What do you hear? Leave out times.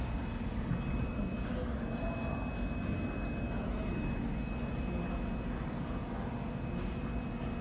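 Steady low background rumble with a faint, steady high-pitched tone running through it, and a few scattered light clicks.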